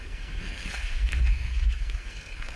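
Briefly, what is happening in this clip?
Choppy sea waves washing and slapping against a small low boat.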